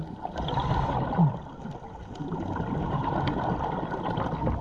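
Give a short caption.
Underwater breathing of a scuba diver.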